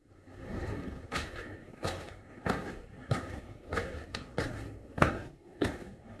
Sound effects > Human sounds and actions
Climbing the stairs
Mobile recording of footsteps on stairs
campus-upf, Stairs, Step